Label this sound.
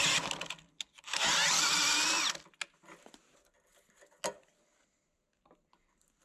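cordless drill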